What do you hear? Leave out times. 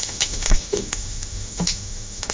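Cumin seeds spluttering in hot oil in a wok: scattered, irregular sharp pops and crackles.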